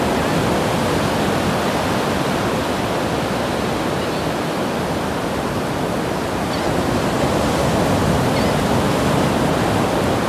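Ocean surf washing onto a beach: a steady rush of small breaking waves, swelling slightly about two-thirds of the way through.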